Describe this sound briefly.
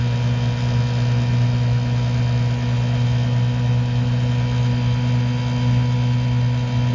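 1955 Johnson CD-12 5.5 hp two-cylinder two-stroke outboard motor running under way at a steady, unchanging speed, very smooth, with water rushing in the wake behind it.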